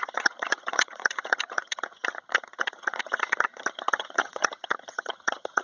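Scattered applause from a small group of onlookers: a dense, irregular patter of hand claps, several a second, with a few brief voices among them.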